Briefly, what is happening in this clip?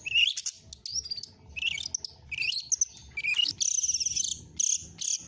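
Young long-tailed shrike (cendet) singing in a long, fast chattering stream of high chirps and twittering phrases, with short pauses now and then. It is bringing out the songs it was trained on (its 'masteran').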